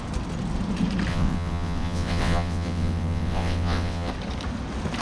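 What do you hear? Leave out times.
Bicycle rolling over brick paving, heard from a camera mounted on its handlebar: a low rumble with scattered rattles and clicks.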